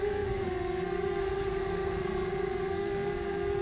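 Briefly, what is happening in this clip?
Small RC quadcopter's electric motors and propellers whining steadily, heard from its own onboard camera, the pitch dipping and rising slightly with throttle changes.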